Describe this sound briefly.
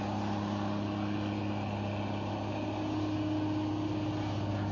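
Agrico 4+250 articulated tractor's diesel engine running steadily under load, a constant low drone, as it pulls a ripper through the soil.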